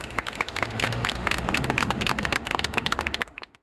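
A small group clapping hands, with some laughter, cutting off suddenly about three and a half seconds in.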